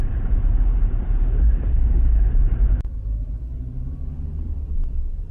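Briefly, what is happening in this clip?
Low, steady rumble of a car's engine and tyres heard from inside the cabin through a dashcam microphone.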